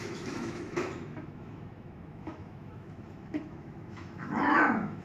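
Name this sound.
dog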